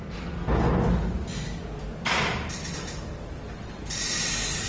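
Handling noise: two short knocks or rubs about a second and a half apart, then a soft hiss near the end.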